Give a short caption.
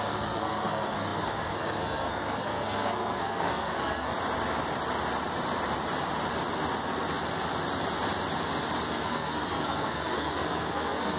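Several heavy diesel truck engines running hard under load as the trucks, coupled in line by cables, pull a heavy trailer; a steady, dense engine noise with no break.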